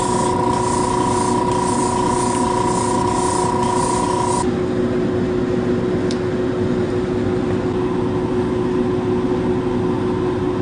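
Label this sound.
airbrush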